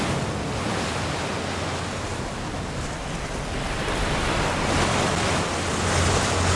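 Sea water churning and breaking into whitewater: a steady rushing wash that swells in the second half and fades away just before the end.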